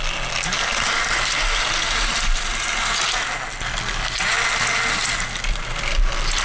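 Battery-powered Trackmaster toy engines running on plastic track: a steady whir of their small motors and gears, with wheels rattling over the track, swelling twice as the engines come close.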